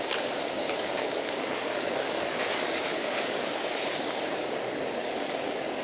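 Pork neck sizzling on a grill pan: a steady hiss with a few sharp pops.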